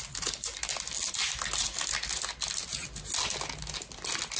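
Foil wrapper of a Pokémon TCG Evolving Skies booster pack being torn open and crinkled by hand: continuous crackling with a few louder rips.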